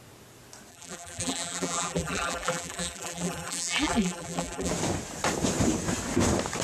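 Hushed whispering voices with rustling, starting about a second in after a quiet start, broken by a few sharp clicks and knocks.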